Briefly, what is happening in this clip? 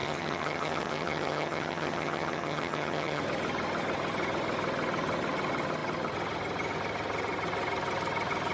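Tractor engine running steadily at idle throughout.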